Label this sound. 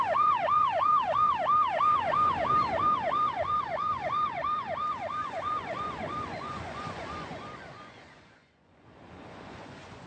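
siren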